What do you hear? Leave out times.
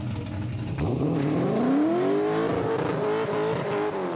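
Mazda RX-7 (FC) 13B rotary engine running and being revved while the car sits stationary.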